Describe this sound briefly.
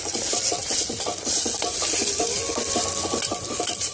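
A wooden spoon stirring chilli in a stainless steel camping pot, scraping round the pot and knocking sharply against its side a few times.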